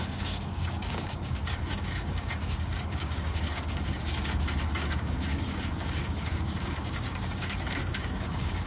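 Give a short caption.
Fingers spinning finger-tight nuts off the door-latch studs inside a truck door: faint scattered clicks and small scrapes of metal and plastic, over a steady low hum.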